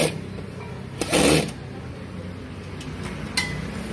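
Cordless drill driving screws into a stool frame in two short bursts, one at the start and one about a second later, followed by a few light clicks.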